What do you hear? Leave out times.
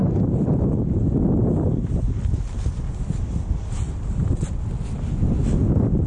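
Wind buffeting the camera microphone: a loud, gusting low rumble that rises and falls.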